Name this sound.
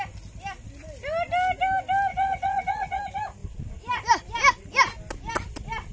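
human voice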